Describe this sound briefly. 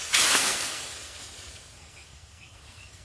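Chopping blows into the wood of a jackfruit tree being felled.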